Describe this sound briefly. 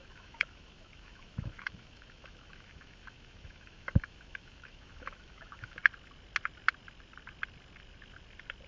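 Underwater reef ambience recorded through a camera's waterproof housing: a steady muffled hiss with scattered sharp clicks and a few low knocks.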